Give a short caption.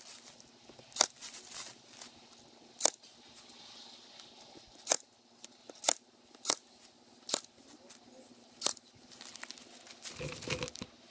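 Ryobi cordless staple gun firing staples through chicken wire into timber, a sharp snap with each shot, about two dozen shots at an uneven pace.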